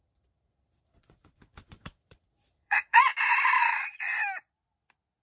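A red junglefowl rooster gives one short crow, the loudest sound here, after a quick run of soft wing flaps that grow louder.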